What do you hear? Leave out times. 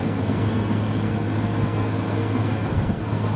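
Twin Garrett TPE331 turboprop engines and propellers of a Jetstream 31 droning steadily, heard from inside the cabin during the approach and landing roll.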